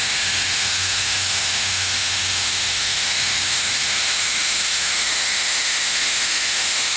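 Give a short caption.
CNC plasma cutting torch hissing steadily as it cuts through steel plate.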